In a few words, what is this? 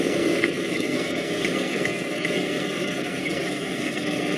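aircraft engine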